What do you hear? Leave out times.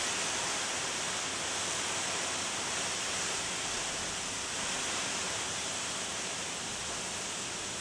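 Waterfall falling onto rocks and into a pool: a steady rushing hiss of water.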